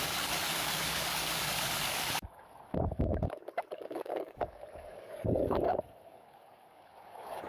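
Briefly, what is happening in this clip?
A small mountain stream cascading down over rocks, a steady rush of water.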